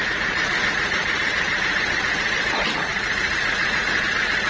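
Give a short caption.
Band sawmill running steadily, its drive and spinning blade making an even mechanical noise.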